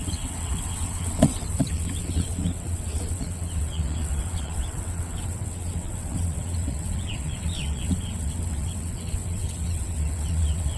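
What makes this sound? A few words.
chicken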